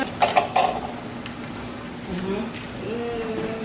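Muffled, closed-mouth humming and murmuring from a person, with a few sharp clicks of kitchen items being handled on the counter about half a second in.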